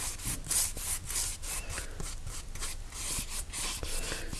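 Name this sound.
paintbrush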